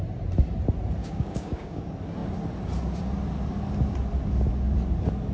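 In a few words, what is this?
rumble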